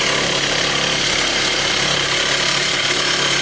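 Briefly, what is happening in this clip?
DeWalt cordless reciprocating saw cutting through the outlet pipe of a catalytic converter clamped in a vise: a loud, steady buzz of the motor with the blade rasping on the metal.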